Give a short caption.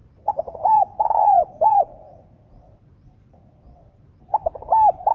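Female spotted dove cooing.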